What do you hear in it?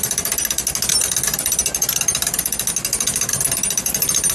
Sound effects > Other mechanisms, engines, machines
MECHGear-Samsung Galaxy Smartphone, CU Two, Cranking Together, Drawbridge Nicholas Judy TDC
Mechanical gears cranking. Useful for a drawbridge. Recorded at Bass Pro Shop.